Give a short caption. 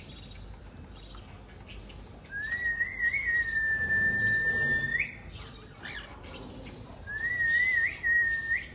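Lutino cockatiel whistling about eight calls, each a short warbling rise that levels off into a held whistle.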